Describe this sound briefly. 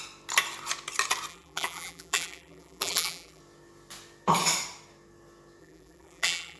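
A metal spoon scraping and tapping inside a mixer-grinder jar, knocking ground paste out into a steel bowl: quick, irregular clinks of metal on metal, with a few louder knocks later on.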